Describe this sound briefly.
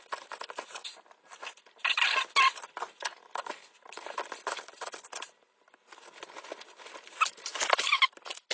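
Hands handling the plastic chassis, wires and small parts of a Traxxas 4-Tec 2.0 RC car.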